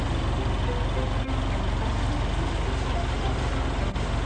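Boat engine running steadily under way, a continuous low drone with rushing noise over it.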